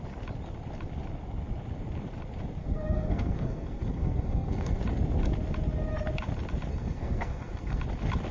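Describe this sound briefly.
Mountain bike rolling fast down a rocky gravel trail: tyres crunching over loose stones and the bike rattling over the bumps.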